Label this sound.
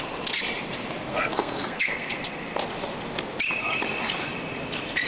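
tennis rally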